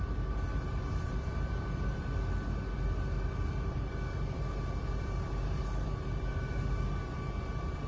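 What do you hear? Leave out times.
Steady rumble of a car driving slowly on asphalt, heard from inside its cabin.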